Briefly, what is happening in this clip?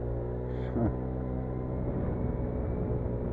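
Motor scooter engine running at steady road speed.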